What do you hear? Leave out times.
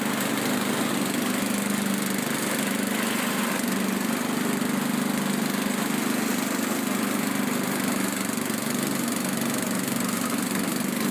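Riding lawn mower engine running steadily and loudly, holding one constant pitch.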